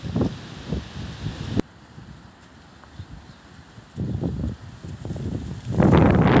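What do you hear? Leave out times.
Strong, gusty wind buffeting the microphone.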